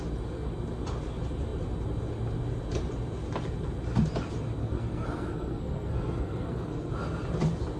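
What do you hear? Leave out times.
Four-blade Hunter Original ceiling fan with a PSC motor running steadily, a low whir of motor and moving air.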